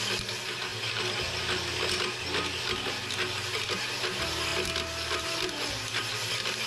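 Cylinder hone spinning on a long drive rod inside the cast-iron steam cylinder of a Westinghouse locomotive air compressor, a steady grinding and clattering of the stones against the bore.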